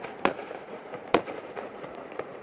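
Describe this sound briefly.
Aerial fireworks bursting.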